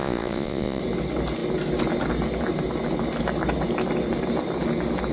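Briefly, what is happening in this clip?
Pot of kaeng liang, a Thai vegetable soup, boiling steadily, with a few faint pops from the bubbles.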